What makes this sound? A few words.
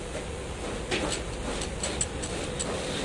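spring compressor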